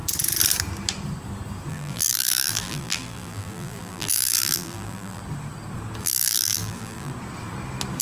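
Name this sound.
ratchet wrench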